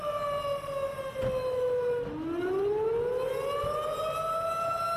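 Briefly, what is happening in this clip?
Fire truck siren holding a steady high wail.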